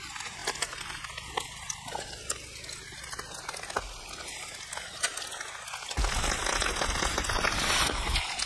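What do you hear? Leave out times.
Wood campfire crackling, with many small sharp pops over a steady background hiss.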